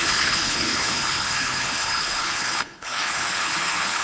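Power drill running steadily as it bores a small hole into a painted metal tube, with a high whine. The trigger is let off for a moment about three seconds in, then the drill starts again.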